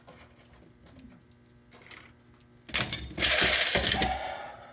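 Pennies dropped into a metal-melting crucible: a few faint clicks, then about three seconds in a brief loud jangle of coins clinking against each other and the pot, ringing out as they settle.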